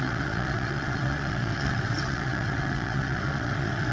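Steady, low background hum and hiss with no distinct events.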